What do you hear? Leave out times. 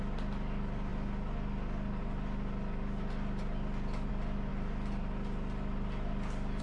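A steady low mechanical hum with several fixed pitches, like a running motor, with a few faint clicks.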